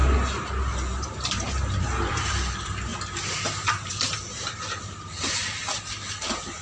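A cow eating wet mash from a concrete trough: irregular wet slurps and tongue licks against the trough. A low rumble fades out about a second in.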